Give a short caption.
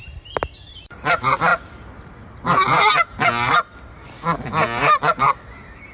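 Canada goose honking.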